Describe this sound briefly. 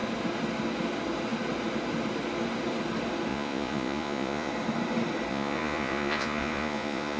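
Fume extractor fan running with a steady whoosh of air.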